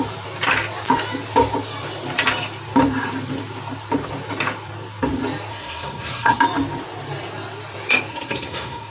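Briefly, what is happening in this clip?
Wooden spatula scraping and knocking in a nonstick frying pan as fried peanuts are scooped out, the peanuts clattering onto a steel plate in irregular clicks and taps.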